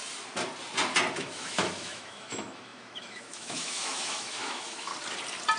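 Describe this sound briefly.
Water splashing and running in a stainless steel sink as a pot of cooking water is drained and the contents rinsed under the tap, with several sharp clanks of the metal pot against the sink.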